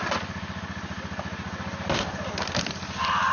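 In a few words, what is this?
engine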